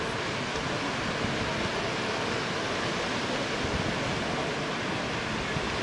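Ocean surf: a steady rush of small waves breaking and washing up a sandy beach.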